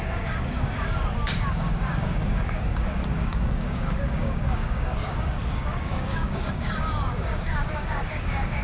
Zhongxiao E. Rd., Taipei City - Occupied Executive Yuan
Student activism, Walking through the site in protest, People and students occupied the Executive Yuan